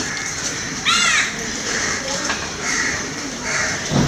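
A crow cawing: one loud harsh caw about a second in, then several fainter caws.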